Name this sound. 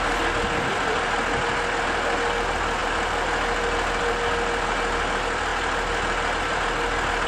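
diesel engine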